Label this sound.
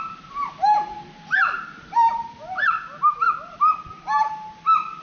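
monkey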